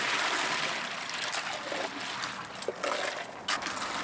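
Long plastic ladle stirring an iced grass jelly (cincau) drink in a large plastic dispenser: liquid and ice slosh and splash, with a few sharp knocks against the container. Near the end the drink is poured from the ladle in a stream into a plastic cup.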